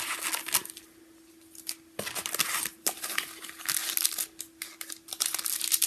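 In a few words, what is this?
card pack wrapper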